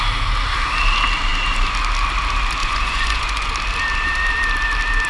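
Airflow buffeting the action camera's microphone in paraglider flight: a steady low rumble of wind noise, with faint thin whistling tones that drift slightly in pitch.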